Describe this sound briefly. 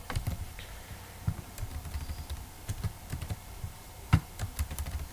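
Computer keyboard typing: irregular key presses, with a few sharper key clicks standing out.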